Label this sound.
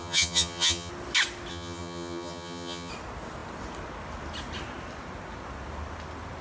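rifle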